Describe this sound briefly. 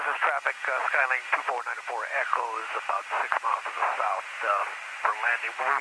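VHF aircraft radio transmission heard through the headset audio.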